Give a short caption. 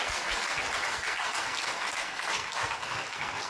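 Congregation applauding.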